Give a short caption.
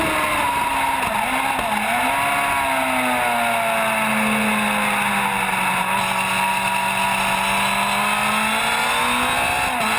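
Racing motorcycle engine running hard, heard from onboard.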